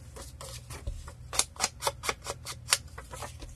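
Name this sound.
ink blending tool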